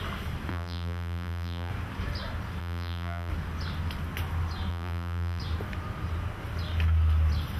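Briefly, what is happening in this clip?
A small bird chirping over and over.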